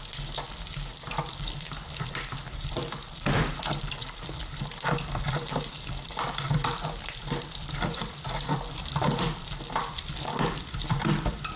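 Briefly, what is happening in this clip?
Bead-filled green slime being forced through a hand-cranked meat grinder: wet squelching and crackling with many sharp clicks.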